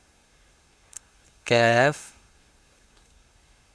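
Speech: a man says one Arabic letter name, drawn out on a steady pitch, about two seconds in. A faint click comes just before it.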